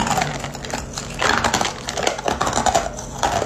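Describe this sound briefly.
Hard clear ice cubes being bitten and crunched between the teeth, close to the microphone.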